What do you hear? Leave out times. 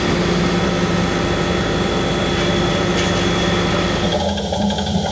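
Pierce aerial ladder truck running its ladder hydraulics: a steady mechanical hum with an engine underneath as the ladder controls are worked and the 105-foot ladder is raised.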